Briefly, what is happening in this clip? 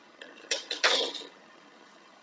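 Electric sewing machine running at a steady speed as it stitches a seam through quilt squares.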